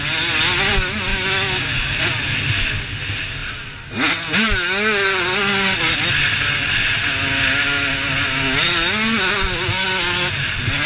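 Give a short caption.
Supermini-class motocross dirt bike engine under race throttle.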